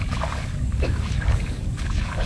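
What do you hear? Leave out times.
Footsteps swishing and squelching through wet grass and shallow water, as irregular short strokes, over a steady low rumble.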